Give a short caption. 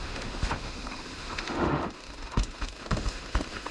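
Mountain bike riding down a rough, technical singletrack, heard from the rider's camera: tyres on dirt and rock, the chain and frame rattling with frequent knocks, over a low rumble.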